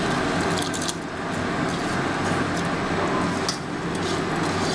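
Rice being dropped by hand into a pot of dal and water, with a few light ticks and splashes over a steady rushing noise and low hum.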